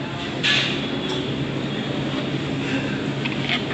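Buffet dining-room background: a steady hum with indistinct voices behind it, and a short clink or scrape a little under half a second in.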